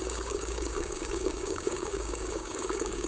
Drinking Fountain at Parc de Monterols in Barcelona
Barcelona, Spain